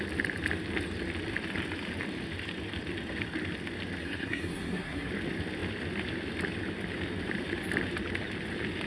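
Mountain bike rolling steadily over a gravel dirt road: a continuous rumble of tyres on loose stones and the bike's frame rattling, picked up by a camera mounted on the bike.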